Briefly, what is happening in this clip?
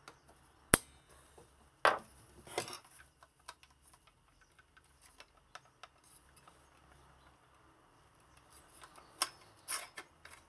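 Hands working on a Makita cordless circular saw's plastic and metal parts: scattered sharp clicks and knocks.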